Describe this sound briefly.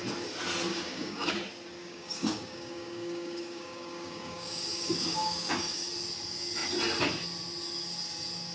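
ZC4-10 automatic interlocking compressed-earth brick machine running: a steady motor hum under a hiss.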